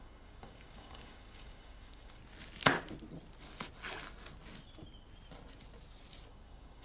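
A knife cutting through a hyacinth's stem at the bulb on a wooden bench: one sharp crunch about two and a half seconds in, then a couple of softer cuts, with faint rustling of the leaves.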